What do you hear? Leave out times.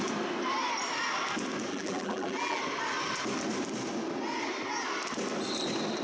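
Sounds of an indoor futsal game: the ball being kicked and bouncing on a wooden hall floor in repeated sharp knocks, with players and spectators calling out, all echoing in a large gym hall.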